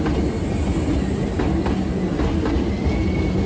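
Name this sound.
electric train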